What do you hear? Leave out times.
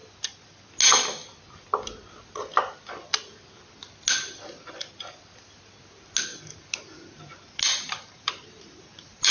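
Scattered sharp clicks and knocks of a record player's plastic and metal parts being handled as its speed-select potentiometer and wiring are pulled out by hand.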